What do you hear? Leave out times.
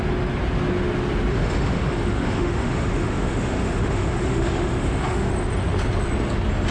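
A high-floor Konstal tram pulling away from a stop and running along the platform: a steady motor hum over the rumble of steel wheels on rail.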